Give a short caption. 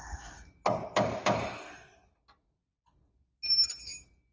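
A steel hammer striking a chisel set against a worn split bronze bushing in a forklift mast mount, to fold it in and peel it out. A short scrape comes first.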